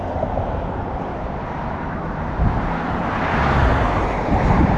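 Road traffic on the street beside the sidewalk, a passing car's tyre and engine noise swelling about three to four seconds in.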